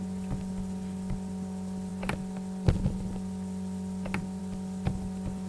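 Steady low electrical hum with a few faint clicks scattered through.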